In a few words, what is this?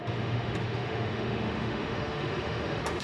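welder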